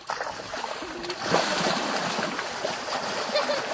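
Wet mud and water sloshing and splashing as white rhinos move about in a mud wallow, getting louder about one and a half seconds in.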